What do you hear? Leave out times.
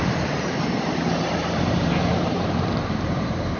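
Diesel engines and tyres of heavy semi-trailer trucks driving past one after another.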